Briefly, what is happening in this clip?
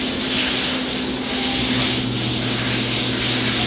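Steady watery hiss of a soapy floor being washed, over a constant hum.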